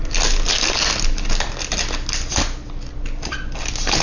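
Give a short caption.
Foil trading-card pack wrappers crinkling and being torn open, in spells, with the soft flicks and slides of cards being sorted by hand in the quieter stretches between.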